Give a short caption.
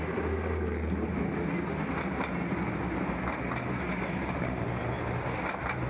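Classic and modern rally cars driving past along a street: a steady din of engines and traffic.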